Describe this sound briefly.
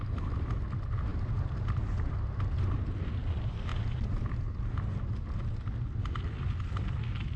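Mountain bike being ridden over a rough trail: steady wind rumble on the microphone and tyre noise, with scattered knocks and rattles from the bike over bumps, thicker a few times.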